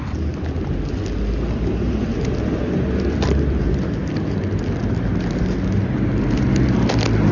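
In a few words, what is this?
footsteps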